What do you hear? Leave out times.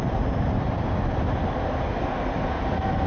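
JR Freight EF210 electric locomotive hauling a container freight train through the station. Its rumble grows louder as it approaches and passes.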